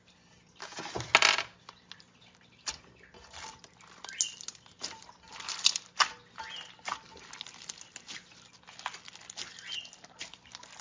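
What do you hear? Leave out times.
Clear slime packed with plastic beads being stretched, squeezed and pressed by hand, giving a steady run of small crackles, pops and crunches.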